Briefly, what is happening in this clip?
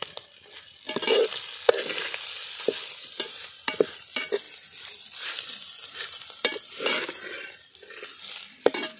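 Metal ladle stirring goat boti (intestine) and drumstick flowers frying in a large metal pot, scraping through the food and knocking against the pot's sides.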